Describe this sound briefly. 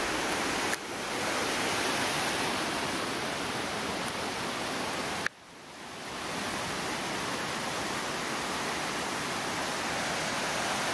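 Swollen, muddy stream in flood rushing down its rocky channel: a steady, loud rush of fast water.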